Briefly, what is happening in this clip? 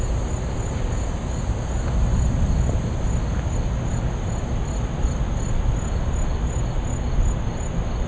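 Insects chirping in steady, evenly spaced pulses, one high chirp and a fainter, lower one, over a low rumble that swells and fades a few times.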